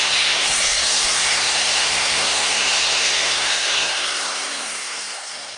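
Evolution R185SMS 185 mm sliding mitre saw starting up and running as its blade is lowered onto a floorboard for a shallow, depth-stopped cut. About three and a half seconds in, the motor is let go and winds down, its pitch falling steadily to the end.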